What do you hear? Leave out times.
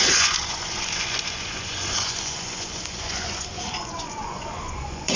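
Thick purple sticky rice sizzling in a pan as it is stirred with a metal spatula.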